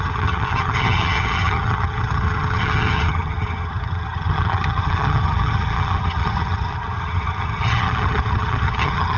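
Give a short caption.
Racing kart engine running hard as the kart laps the track, heard through a camera mounted on the kart, its note rising and falling slightly through the corners.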